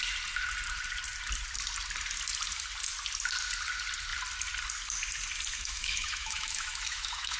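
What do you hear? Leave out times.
Water dripping continuously: many small drops ticking.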